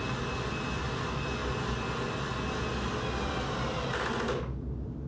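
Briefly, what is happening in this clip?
A steady mechanical whir.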